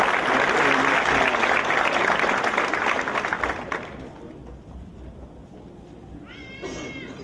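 Audience applauding in a theatre, dying away about four seconds in. Near the end there is one brief high-pitched call.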